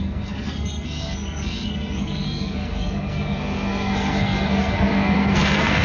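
Small birds chirping over a steady low machine hum, with a brief rush of noise near the end.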